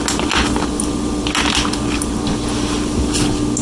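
Metal fork clicking and scraping against a plastic vacuum-seal bag while picking a flake of smoked trout, with a few light clicks and crinkles, the loudest about half a second in.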